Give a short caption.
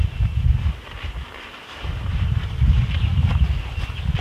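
Low rumbling noise on the microphone that comes and goes.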